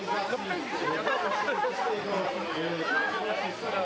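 Several people talking at once: continuous crowd chatter with no clear words.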